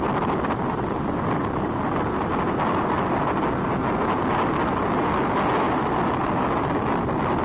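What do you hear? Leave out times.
Steady wind rush over the microphone of a Triumph Daytona 675 sport bike at high speed, about 200 km/h, with the bike's inline three-cylinder engine running under it at steady revs.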